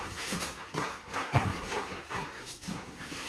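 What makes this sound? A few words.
dog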